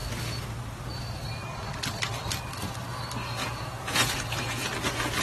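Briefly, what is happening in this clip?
Hand trowel scooping potting mix and tipping it into plastic pots: soft scrapes and rustles of the loose mix with a few sharp clicks, over a low steady hum.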